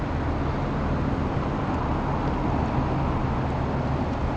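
Steady rushing of shallow river current, an even noise with no breaks or sudden sounds.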